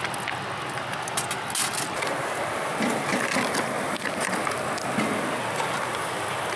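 Charcoal grill crackling, with a steady hiss and scattered sharp pops through it.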